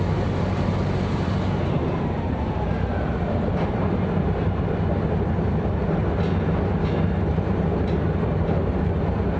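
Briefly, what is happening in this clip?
A 1956 Deutz diesel shunting locomotive's slow-running four-cylinder two-stroke diesel engine works steadily under load as it hauls a roughly 120-tonne train up to speed.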